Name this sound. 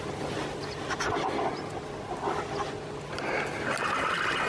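fishing reel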